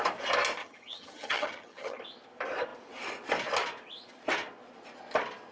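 Metal scraping and clinking against the steel frame and floor pan, a series of irregular short strokes, roughly one or two a second.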